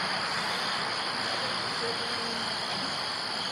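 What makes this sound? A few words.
cricket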